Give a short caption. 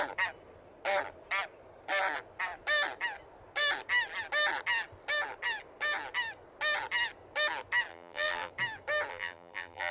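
A flock of taiga bean geese honking.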